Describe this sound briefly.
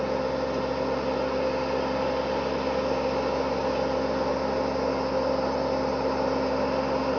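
Distant road train's diesel engine running at low revs: a steady hum over a background hiss, slowly growing louder as the truck approaches.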